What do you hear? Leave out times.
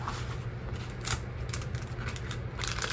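Clear plastic protective film peeled back from the sticky glue surface of a diamond painting canvas and pressed down again by hand: irregular crinkling and peeling rustles.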